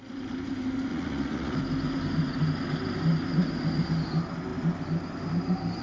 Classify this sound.
Sound effects > Vehicles